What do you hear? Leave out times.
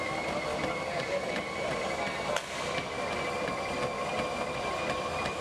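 Treadmill running under a jogger.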